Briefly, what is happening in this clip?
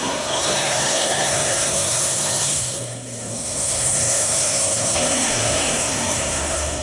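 Petrol-powered cut-off saw running at high speed, its abrasive wheel cutting through the car's sheet-metal roof, the engine pitch dipping and rising with the load across several cuts.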